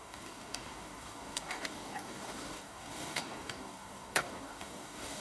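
A few small metallic clicks and taps as a retaining pin is worked through the end of a steel wheelbarrow axle by hand, over quiet room tone. The sharpest click comes about four and a half seconds in.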